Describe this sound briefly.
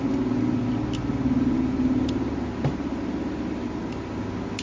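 Scattered faint metallic clicks and ticks of a dimple pick working the pin-in-pin stack of a Mul-T-Lock C-13 padlock under a tension bar, over a faint steady hum.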